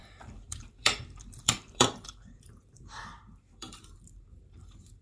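Metal spoons and forks clinking and scraping against plates of rice. There are a few sharp clinks about one to two seconds in, with softer taps around them.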